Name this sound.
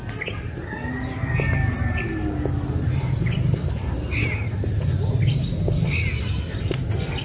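bird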